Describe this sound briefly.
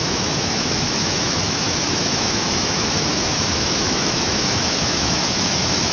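Whitewater rushing down rocky waterfall cascades, heard up close: a loud, steady roar of falling water.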